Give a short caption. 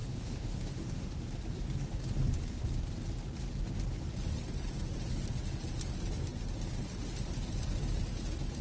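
Steady low road rumble and wet-tyre noise heard inside a Tesla's cabin at highway speed in heavy rain, with rain on the car.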